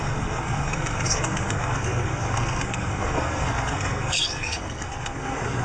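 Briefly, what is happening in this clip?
Lovebirds giving short, shrill chirps: a few faint ones scattered through.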